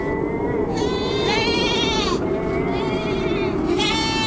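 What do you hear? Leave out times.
Livestock bleating.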